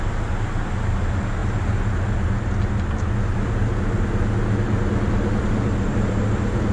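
Car running slowly in traffic, heard through a camera mounted on the outside of the car: a steady low engine hum under a constant rush of road and wind noise.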